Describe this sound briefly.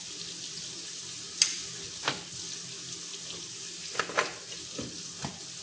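Sweet potato fries frying in a skillet with a faint, steady sizzle. A few sharp clicks and taps scattered through it are metal tongs striking the pan as the fries are turned.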